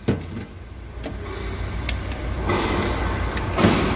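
A few sharp metallic clicks from hand work on the valve rocker arms and adjusting screws of a Deutz TD 2011 L04 engine during a valve clearance adjustment, over a steady low hum, with a louder stretch of rustling noise near the end.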